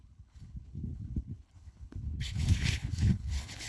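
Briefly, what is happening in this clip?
A garden hoe scraping and dragging loose soil in irregular strokes, with rustles and dull knocks and short quiet pauses between the strokes.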